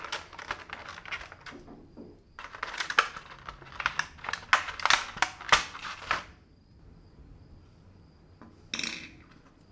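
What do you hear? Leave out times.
Clear plastic blister packaging crinkling and crackling as small model parts are pulled out of it.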